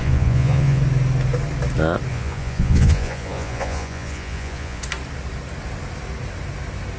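Tuna eyes going into a pot of boiling coconut water: a few light knocks and one louder thump about two and a half seconds in, then a quiet, steady noise from the boiling pot.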